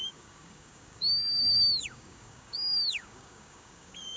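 A sheepdog handler's shepherd's whistle giving whistled commands to a working border collie. There are four notes: a short, lower note at the start, a long high note that holds and then falls away at its end, a shorter high note that drops steeply, and another short, lower note near the end.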